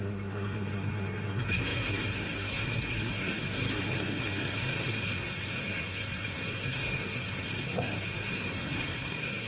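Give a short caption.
Wheel lathe running with an alloy wheel spinning against the cutting tool.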